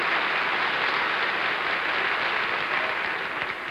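Studio audience applauding, dying away near the end.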